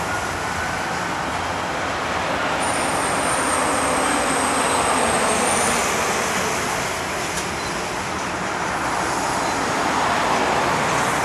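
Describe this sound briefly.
Freight cars rolling steadily across a steel girder bridge, a continuous rumble and rattle mixed with road traffic passing underneath.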